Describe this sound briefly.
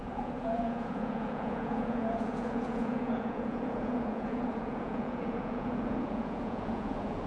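Kyoto subway train running: a steady rumble and rush of rail noise.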